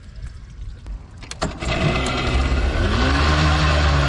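A few sharp clicks, then a Mariner outboard motor comes up to speed about two seconds in, running loudly with a deep hum. Its pitch rises and then eases back down.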